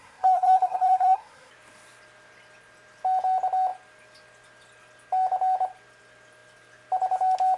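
Morse code practice tones from the G4FON Koch Method CW Trainer software: four characters of quick beeping dits and dahs at one steady pitch, each sent fast (25 wpm character speed) with pauses of over a second between them (9 wpm effective speed, Farnsworth-style spacing).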